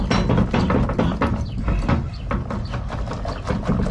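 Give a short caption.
Wire whisk beating waffle batter in a stainless steel mixing bowl: a steady run of rapid clicks and scrapes as the wires strike the bowl.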